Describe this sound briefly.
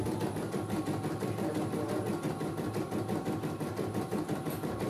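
CNY E900 computerized embroidery machine stitching a design: a rapid, steady clatter of needle strokes over the hum of its motor, with the hoop being moved along as it sews.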